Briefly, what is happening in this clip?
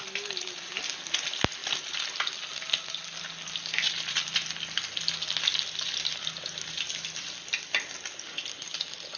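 Fish steaks frying in oil on a flat iron tawa: a steady crackling sizzle, with two sharp clicks along the way.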